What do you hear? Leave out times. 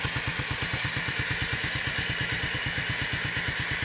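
An engine idling steadily.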